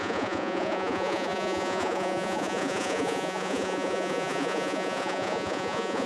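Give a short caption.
A pack of dirt late model race cars with V8 engines racing around a dirt oval, many engine notes overlapping and rising and falling as the cars pass.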